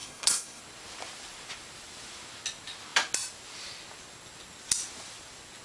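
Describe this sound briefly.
A handful of short, sharp clicks and brief rustling noises scattered over a low background.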